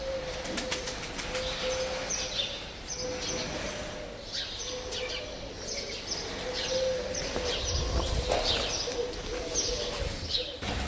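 Small birds chirping, many short falling calls repeated throughout, over a steady low hum; a low rumble swells briefly past the middle.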